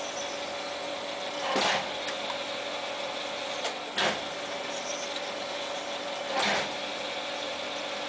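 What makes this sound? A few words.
turret lathe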